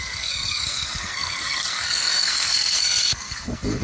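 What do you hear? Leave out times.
Small electric motor and gear drive of a WPL B36 Ural RC truck whining, its pitch wavering with throttle as it drives over grass.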